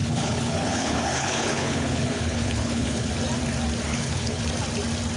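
Water splashing in a stone plaza fountain under a heavy low rumble of wind or handling on the phone microphone, with a steady low hum throughout.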